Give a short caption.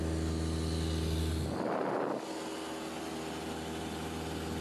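Single-engine Cessna's piston engine and propeller droning steadily, heard inside the cabin.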